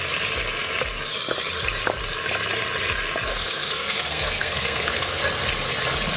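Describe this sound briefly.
Marinated rice sizzling as it drops into hot oil in an electric multi-cooker's pot on sauté mode: a steady hiss with scattered crackles.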